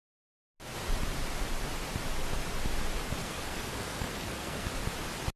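Loud, steady static hiss from a wireless lavalier recording that was not properly switched on. It cuts in sharply about a second in and cuts off just as sharply near the end, with faint low bumps underneath.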